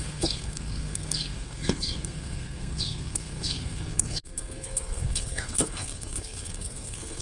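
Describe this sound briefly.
Small birds chirping.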